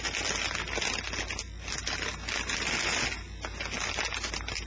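Doritos crisp bag crinkling and rustling in irregular crackles as it is handled.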